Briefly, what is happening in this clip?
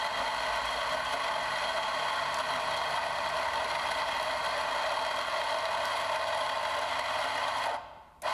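ECM C-Manuale 54 flat-burr coffee grinder running, grinding espresso straight into a portafilter at a setting one step finer.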